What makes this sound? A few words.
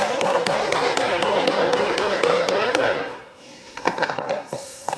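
hammer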